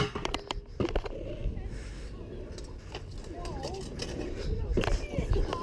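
Stunt scooter wheels rolling on skatepark concrete, with a few sharp clacks of the scooter against the ledge about half a second in and another hard clack near the end.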